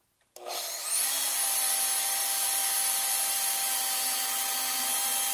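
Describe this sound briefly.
Milwaukee portable band saw cutting through a mounting ear on a Ford 8.8 IRS differential housing: a loud, steady motor whine with a high, constant tone.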